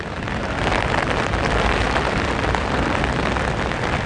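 Steady rain pattering on an umbrella held overhead, a dense patter of drops that swells a little in the first second and then holds steady.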